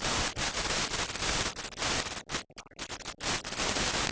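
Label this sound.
film hiss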